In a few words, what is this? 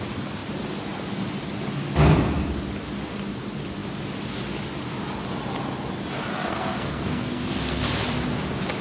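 rustling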